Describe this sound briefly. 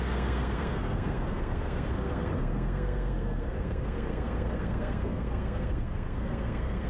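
Steady low rumble of a car driving through city traffic, engine and tyre noise with surrounding vehicles.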